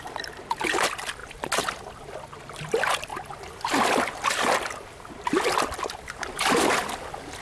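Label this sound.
water splashing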